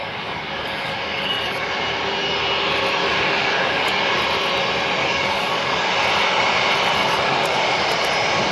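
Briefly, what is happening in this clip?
Turbofan engines of an Embraer E-Jet airliner on its landing roll.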